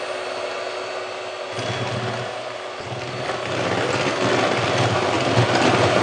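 Bosch electric hand mixer running, its twin wire beaters whisking thin cake batter in a bowl. The whirring grows louder about two seconds in and again from about four seconds.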